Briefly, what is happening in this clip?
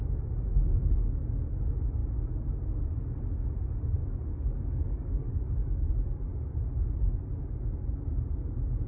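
Steady low rumble of a car driving, its engine and tyre noise heard from inside the cabin.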